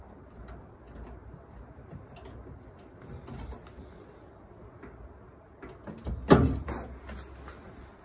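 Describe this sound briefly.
Scattered light clicks, taps and knocks of hand work on parts and wiring inside a dryer's lower cabinet.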